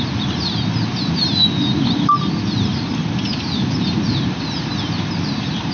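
Small birds chirping over and over in short, quick down-slurred calls, over a steady low outdoor rumble. A single sharp click with a brief beep about two seconds in is the loudest sound.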